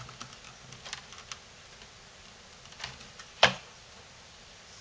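Light clicks and taps of the plastic casing of a JBL boombox being handled and pulled apart, several small ones early, then one sharper click about three and a half seconds in.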